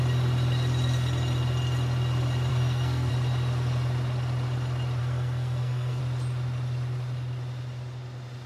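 Heavy construction machinery running with a steady low drone that fades out near the end.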